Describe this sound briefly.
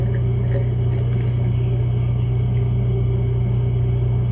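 Thick fruited Berliner Weisse slushy sour pouring in a steady stream from a can into a glass, with a few faint clicks, over a constant low hum that is the loudest thing heard.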